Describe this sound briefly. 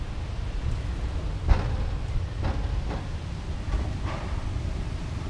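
Steady heavy rain in a thunderstorm, an even hiss.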